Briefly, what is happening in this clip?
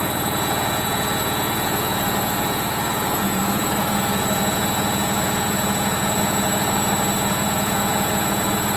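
Logik L712WM13 front-loading washing machine on its final spin.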